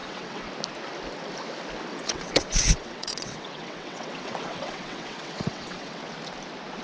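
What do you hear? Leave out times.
River water flowing steadily, the river running high.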